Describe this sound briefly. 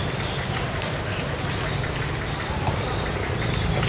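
Forest ambience.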